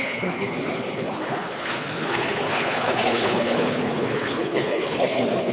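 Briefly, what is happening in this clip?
Voices talking throughout, with scattered short high pings and light clicks of a table tennis ball bouncing and being struck.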